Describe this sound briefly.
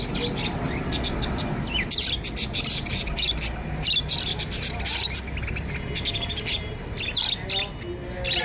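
A flock of budgerigars chattering: many overlapping short, high chirps and warbles.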